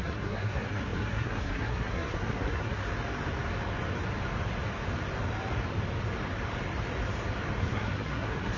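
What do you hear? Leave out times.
Steady low rumble of a car driving on the road, engine and tyre noise.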